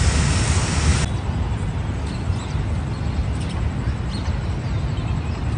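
Outdoor street ambience dominated by wind rumbling on the microphone, with a broad hiss of traffic and city noise that drops away abruptly about a second in at a scene cut. After that the wind rumble goes on with a few faint high chirps and ticks.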